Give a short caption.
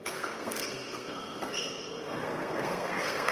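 Badminton singles rally: several sharp cracks of rackets striking the shuttlecock, with short high shoe squeaks on the court floor between them.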